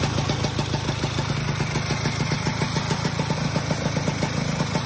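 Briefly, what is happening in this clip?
A 1970 Ski-Doo TNT snowmobile's Black Dot two-stroke engine running steadily while the sled stands still, with a fast, even exhaust pulse.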